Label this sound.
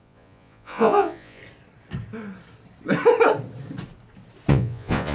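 laughter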